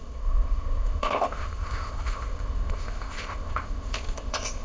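Hands mixing and kneading rice-flour dough in a stainless steel bowl, with a few light clinks of fingers against the bowl's metal, over a steady low hum.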